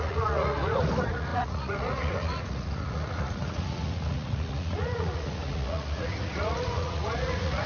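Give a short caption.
Indistinct voices talking over a steady low engine rumble from vehicles in a drag-strip pit area.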